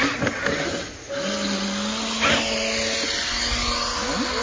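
Small electric motor of a radio-controlled boat running with a steady whine that starts about one and a half seconds in and steps up slightly in pitch partway through.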